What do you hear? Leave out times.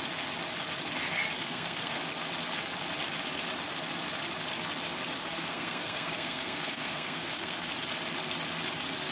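Blended chili, shallot and garlic paste frying in oil in a wok: a steady sizzle.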